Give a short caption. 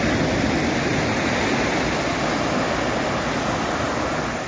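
Steady rush of small waves breaking on a sandy beach, with a low rumble of wind on the microphone.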